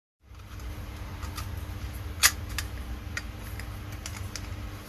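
Hard 3D-printed plastic parts of an iris valve clicking and tapping as they are handled and pushed together, with one sharper click about two and a half seconds in, over a steady low hum.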